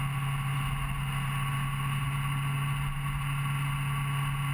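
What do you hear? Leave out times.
Suzuki GSR600's inline-four engine running steadily while cruising, under a continuous wash of wind and road noise.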